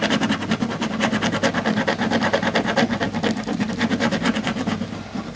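Ballpoint pen scratching on paper in rapid back-and-forth shading strokes, several a second, dying away near the end.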